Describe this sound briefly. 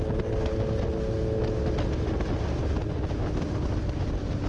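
Rusi Sigma 250 cc motorcycle engine running at steady cruising revs, heard from the rider's seat with heavy wind rumble on the microphone; its exhaust note is meant to sound like a big bike.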